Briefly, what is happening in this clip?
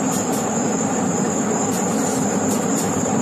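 Steady high-pitched chirring, typical of crickets, with a few faint irregular ticks.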